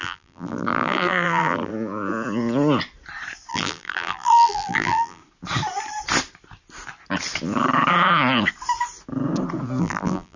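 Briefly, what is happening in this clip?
Dogs play-fighting at close range, growling in several long bouts that waver in pitch, broken by a couple of sharp clicks.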